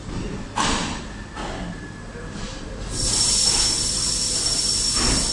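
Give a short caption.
FGC Núria rack-railway train arriving slowly at the platform.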